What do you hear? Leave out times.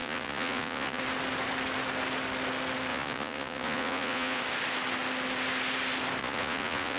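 Electric motor and propeller of a ParkZone T-28 Trojan model airplane in flight, a steady buzzing hum over heavy air rush on the microphone.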